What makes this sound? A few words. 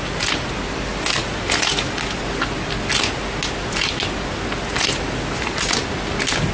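piping bag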